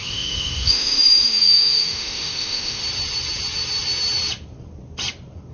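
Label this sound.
power drill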